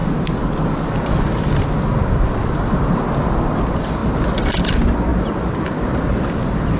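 Gusty wind rumbling on the microphone, with a few short, high bird chirps and several light taps among them.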